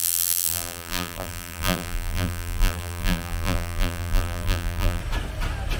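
Cockerill 503 steam tank locomotive: a steady hiss of steam from its open cylinder drain cocks stops under a second in. Then comes a series of exhaust chuffs, about two to three a second and quickening, as the engine pulls away.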